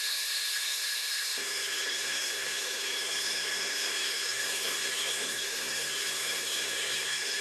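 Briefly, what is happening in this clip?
An angle grinder grinding a metal piece clamped in a vise.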